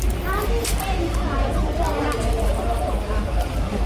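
Background voices of a busy fast-food restaurant over a low steady hum, with a few short crinkles from a torn sauce sachet and a paper fries bag, the sharpest about a second in.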